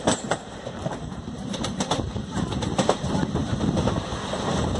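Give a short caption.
Indian Railways express coach running at over 100 km/h, its wheels clattering over rail joints in a steady, dense run of clicks with rushing noise, heard from the coach's doorway.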